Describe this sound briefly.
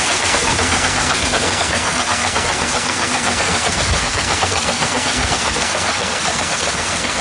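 A click.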